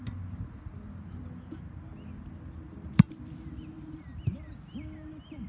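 A punter's foot striking an American football with one sharp thud about three seconds in, the loudest sound; smaller knocks come at the very start and about a second after the kick. Birds chirp throughout.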